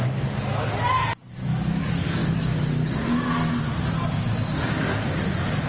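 Car engines running at low revs as cars roll slowly past under a car-park roof, with voices in the background. The whole sound cuts out abruptly for a split second about one and a half seconds in, then the engine rumble resumes.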